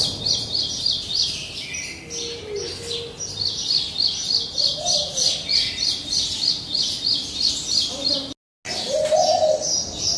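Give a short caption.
Birds chirping in rapid high trills.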